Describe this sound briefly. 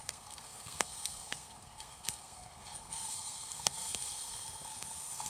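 Wood campfire burning under a metal pot on a grill: a steady hiss with scattered sharp crackles and pops.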